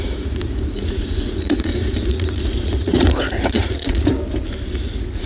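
Steady low rumble of tyres rolling over a rough paved road, with sharp rattling clicks twice: a pair about one and a half seconds in and a cluster a second or so later.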